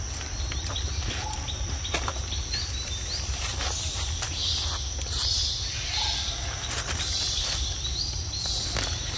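Outdoor ambience: small birds chirping in short rising notes every second or two over a steady high drone and a low rumble, with scattered sharp clicks and taps as macaques pick up fruit and peanuts from the stone.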